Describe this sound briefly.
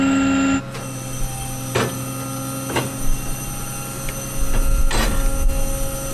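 Tow truck winch running with a steady mechanical hum while pulling a stuck pickup truck up over a rock.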